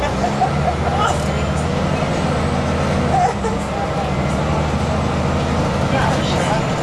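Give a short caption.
Inside a moving city bus: the low drone of the bus's engine and drivetrain, shifting in pitch a few times as the speed changes, over steady road rumble from the tyres.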